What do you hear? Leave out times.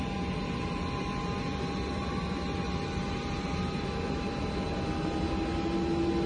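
Steady engine noise of an Ilyushin Il-76's four turbofan engines on the landing approach, heard from inside the aircraft, with a constant whine over a steady rush.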